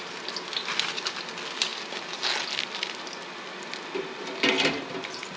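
Hot oil in an electric deep fryer hissing and crackling around a panko-breaded salmon fillet as it is handled with metal tongs, with a louder clatter near the end.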